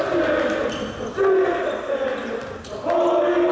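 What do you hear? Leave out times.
Basketball dribbling on a hardwood gym floor, under many voices of team supporters chanting in unison in a steady, repeating rhythm in a large gymnasium.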